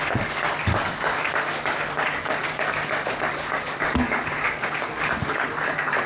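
Audience applauding faintly, a dense patter of many hands clapping.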